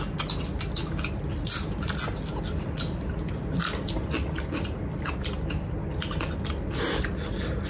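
Two people eating by hand close to the microphone, chewing mouthfuls of rice and fried pumpkin with dry buffalo meat. There are steady wet chewing and mouth clicks throughout, with a few brief louder hisses, the loudest near the end.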